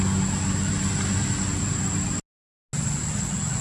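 Steady outdoor background noise: a low rumble under a hiss with a thin, constant high whine. The sound drops out completely for about half a second a little past halfway.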